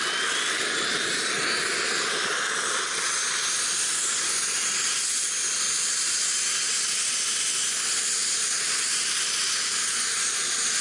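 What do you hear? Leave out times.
Small model gas-turbine engine of a scale Lama SA 315B RC helicopter spooling up.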